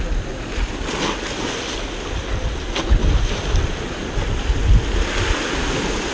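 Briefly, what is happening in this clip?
Sea waves washing against a concrete seawall, with wind buffeting the microphone.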